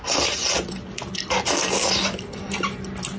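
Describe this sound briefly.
Close-miked slurping and chewing of hand-made wide noodles in a spicy chili-oil broth, in a string of short, wet slurps with pauses between them.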